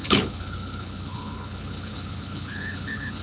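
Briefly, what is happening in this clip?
A vehicle engine running steadily with a low hum.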